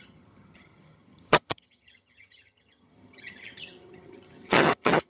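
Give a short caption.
Budgerigars chirping and chattering in their cage, a steady run of short high calls. Two sharp knocks.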